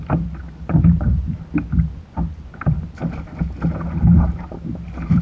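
Water slapping and splashing against a plastic kayak hull, with irregular knocks and splashes as a bluefish is let go over the side.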